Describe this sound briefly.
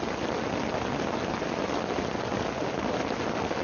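Heavy rain falling steadily on a camping tent, a dense unbroken hiss of drops.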